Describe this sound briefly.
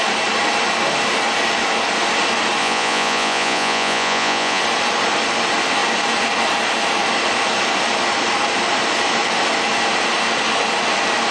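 Air compressor, vacuum and heat gun of a powder-paint spray setup running together.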